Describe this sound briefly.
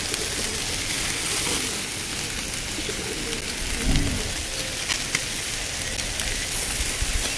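Meat sizzling on a barbecue grill, a steady hiss. A bird coos a few times in the background.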